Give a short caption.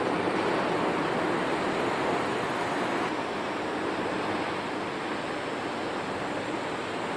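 Steady outdoor rushing of wind and water, with no distinct ship engine tone.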